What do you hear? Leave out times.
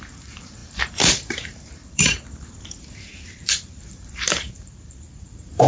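Hatchet splitting firewood into kindling on a chopping block: a series of sharp wooden chops and knocks spread irregularly.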